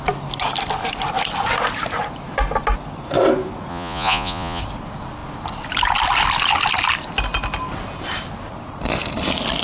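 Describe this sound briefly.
Close-up food-preparation sounds in a quick series of crisp clicks, scrapes and wet, sticky noises.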